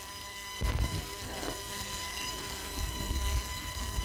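A single sharp knock about a second in, typical of a hand bumping a phone held outdoors while it zooms, over faint low rumble and a faint steady high-pitched whine.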